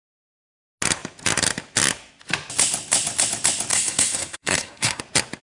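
Manual portable typewriter being typed on: an irregular run of sharp key strikes, a few a second, starting about a second in and stopping shortly before the end.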